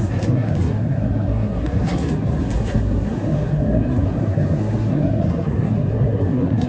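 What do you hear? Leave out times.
71-931M Vityaz-Moscow tram running along the line, heard from on board: a steady rumble of wheels on rails.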